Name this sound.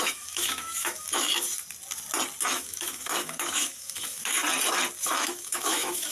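spatula stirring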